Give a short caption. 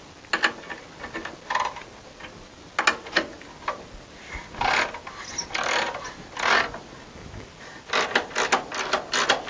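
5/8 ratcheting wrench working a rusted nut on a gas tank mounting.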